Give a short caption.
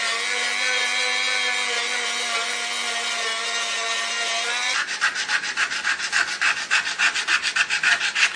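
Dremel rotary tool's motor running steadily with a small abrasive bit grinding bare wood in a carved hollow.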